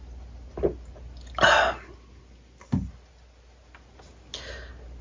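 A man drinking beer from a tall glass: quiet sips, a short breathy exhale, then the glass set down on the bar top with a knock about three seconds in.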